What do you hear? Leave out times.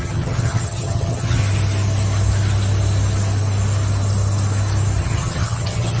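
Handheld shower head spraying water onto a wet puppy, a steady hiss, with a steady high-pitched whine and a low hum underneath.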